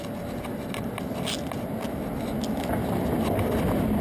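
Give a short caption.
Handling noise from a GoPro camera strapped to a walking dog: scattered clicks and scrapes from the harness mount.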